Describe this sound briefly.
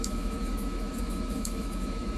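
Three faint clicks of plastic Jetboil stove parts being handled, over a steady room hum with a faint high tone.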